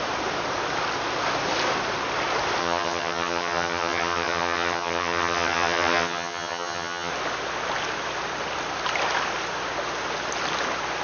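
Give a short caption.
Shallow river water running over a rocky bed, a steady rush of current.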